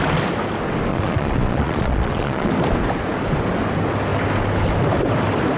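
Kayak paddle strokes splashing in fast river water, with wind buffeting the microphone throughout.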